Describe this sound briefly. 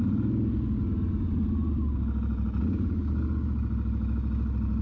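ATV engine running under load on a trail, its revs rising and falling over and over as the throttle is worked.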